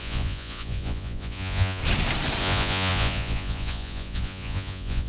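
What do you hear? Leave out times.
Foam packing peanuts rustling as white-gloved hands rummage through them in a cardboard box, swelling and easing in waves with a few sharper clicks.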